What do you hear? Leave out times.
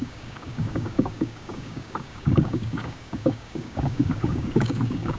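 Choppy sea water slapping and splashing against a Feel Free Lure 13.5 fishing kayak's plastic hull, with frequent irregular knocks and bumps.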